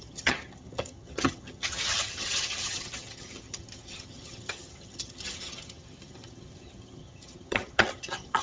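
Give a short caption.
Spatula scraping and tapping in a small nonstick skillet as eggs are scrambled with chorizo and onion.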